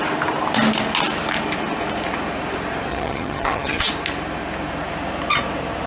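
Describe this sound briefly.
Scattered sharp clicks and clinks of small hard objects over a steady hiss.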